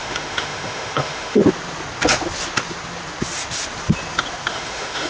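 A few scattered light taps and knocks from rolling out and handling rounds of bread dough, the loudest a dull knock about four seconds in.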